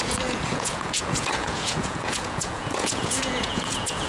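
Tennis rally on a hard court: a series of sharp pops from racket strings striking the ball and the ball bouncing, with running footsteps and shoe scuffs between shots.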